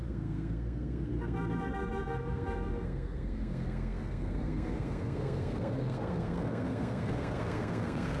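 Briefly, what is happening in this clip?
Several big sport motorcycles revving hard inside a concrete underpass.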